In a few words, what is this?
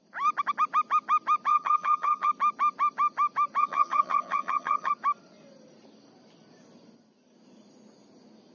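dove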